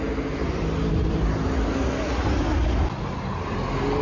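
Road traffic: a car passing close by, its engine and tyre noise growing louder to about three seconds in and then easing off.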